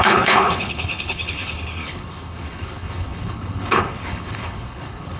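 Metal spatula knocking three times in quick succession against a cast-iron skillet, with a short metallic ring. One more single knock comes about three and a half seconds in.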